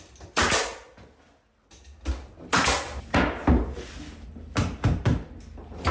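Pneumatic nailer firing nails through wooden furring strips into the wall studs: an irregular string of sharp shots, roughly a second apart.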